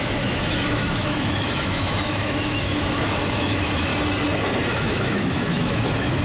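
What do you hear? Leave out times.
Double-stack container cars of a freight train rolling past, a steady noise of steel wheels on the rails.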